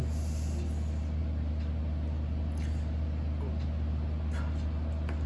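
A steady low hum with a few faint, short clicks and taps over it.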